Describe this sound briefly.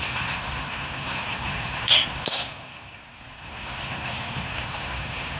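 Squid adobo simmering in a frying pan over a gas flame, a steady bubbling hiss, as soy sauce is poured into it from a bottle.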